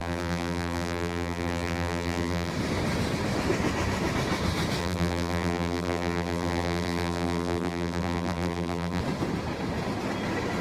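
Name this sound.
freight train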